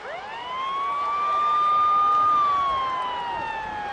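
Ambulance siren wailing: a single long note that sweeps up quickly a moment in, holds steady, then slowly falls in pitch through the second half.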